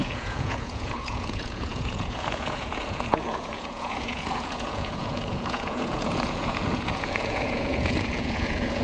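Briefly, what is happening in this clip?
Wind buffeting the microphone and bicycle tyres rolling over a loose gravel track as the bike rides downhill.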